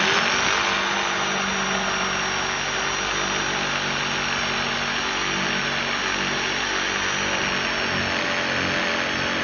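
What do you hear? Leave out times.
DeWalt jigsaw starting up and cutting steadily through a door panel along a curved line: a high motor whine over the rasp of the blade.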